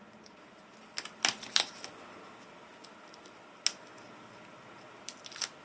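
Double-sided score tape and paper scraps being handled and pressed onto a craft-foam frame: a short cluster of sharp clicks a little over half a second in, another single click a little before halfway, and a few light ticks near the end.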